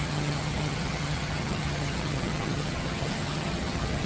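Steady hum of running aquarium pumps and filtration, with a broad, even hiss of moving water and two low steady hum tones.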